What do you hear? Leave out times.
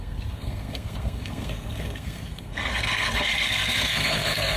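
Manual push reel mower cutting grass: the spinning blades make a whirring rasp that swells and fades as it moves back and forth.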